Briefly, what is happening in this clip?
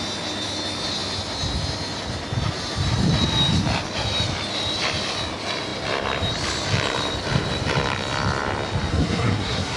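Walkera QR LadyBird micro quadcopter's four small electric motors and propellers whining at a high pitch, the whine wavering as the throttle changes.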